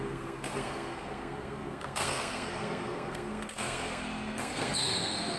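Badminton rally: rackets striking the shuttlecock with sharp smacks, about four in all, echoing in a large hall. A short high-pitched squeak comes about four and a half seconds in.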